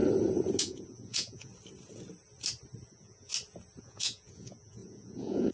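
Light, sharp clicks about once a second, with soft rustling, from fingers handling the plastic case and switch circuit board of an opened analog multimeter.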